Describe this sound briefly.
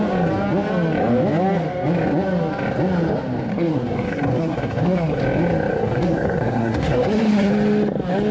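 Tuned two-stroke racing moped engine with an expansion-chamber exhaust, revved repeatedly while standing still.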